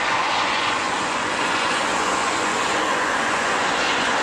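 Helicopter flying overhead, a steady, loud, even drone of rotor and engine noise.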